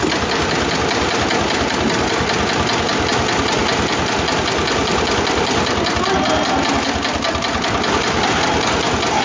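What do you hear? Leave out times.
Heavy-duty long-arm zigzag sail-making sewing machine (9366HM) sewing steadily, its needle strokes in a fast, even rhythm.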